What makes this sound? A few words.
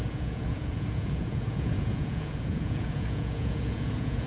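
boat engine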